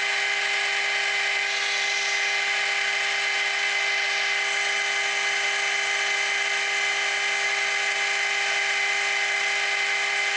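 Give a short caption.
Metal lathe running steadily with a constant gear-and-motor whine while emery cloth is held against the spinning metal workpiece to polish it, adding a rubbing hiss that swells and eases now and then.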